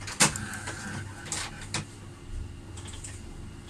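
Epson L120 inkjet printer running a nozzle check print: a sharp mechanical click about half a second in, then a motor whine lasting about a second and a couple more clicks as the paper feeds and the print head moves.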